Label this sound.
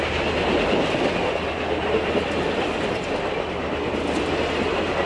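steam train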